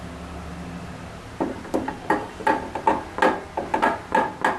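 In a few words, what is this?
glass tumbler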